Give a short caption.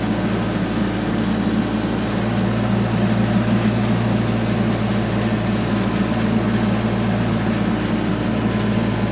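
A TYM compact tractor's diesel engine runs steadily at working speed, its even hum unbroken throughout.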